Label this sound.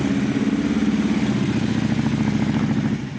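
motorcycle engine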